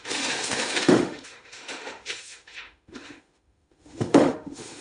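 A plastic mailer bag crinkling and rustling for about a second, then light handling knocks of cardboard shoe boxes on a wooden floor, the sharpest about four seconds in.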